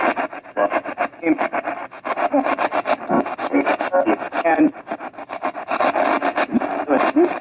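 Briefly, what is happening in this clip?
Spirit box, a modified radio sweeping rapidly through stations, giving a choppy stream of static and clipped fragments of broadcast sound. The operator takes the fragments for spirit replies.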